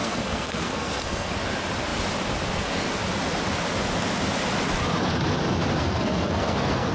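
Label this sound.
stream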